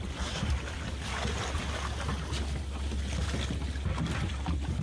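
Wind rumbling steadily on the microphone, with water splashing and slapping irregularly against a small aluminum boat's hull as a swimmer holds onto the side.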